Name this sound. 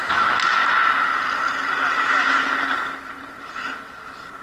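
ice skates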